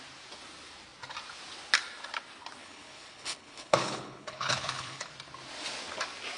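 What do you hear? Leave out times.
Plastic toy figures and toy buses handled on a hard tabletop: scattered sharp clicks and knocks, with several stretches of scraping and rustling as pieces are slid and set into place.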